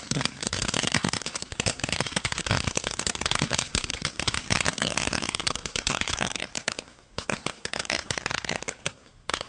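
Black Cat 1.21 Gigawatts ground firework spraying sparks with a dense, continuous crackle. The crackling thins to scattered pops about seven seconds in and dies away near the end as the firework burns out.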